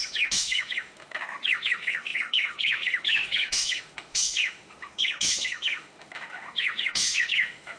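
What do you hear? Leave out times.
Budgerigars chirping and chattering in fast, dense runs of high chirps, one run after another with short breaks, during mating. Sharp little clicks are scattered between the runs.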